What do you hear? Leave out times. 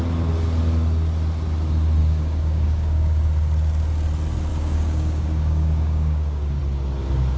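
Champion Citabria's piston engine and propeller droning inside the cockpit, the whine gently rising and falling in pitch.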